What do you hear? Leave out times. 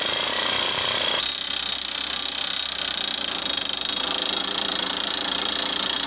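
Comacchio MC 12 crawler drilling rig drilling self-drilling hollow-bar anchors into a shotcrete-faced wall: continuous rapid hammering of the rotary-percussive drill head over the steady running of the rig's engine.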